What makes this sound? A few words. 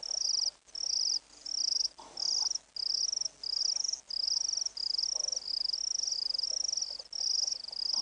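insect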